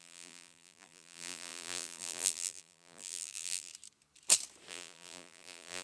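Rustling and crinkling of a groundsheet and backpack fabric as a pack is set down and handled on it, in several short bursts, with one sharp click partway through.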